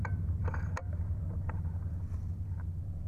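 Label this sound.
air rifle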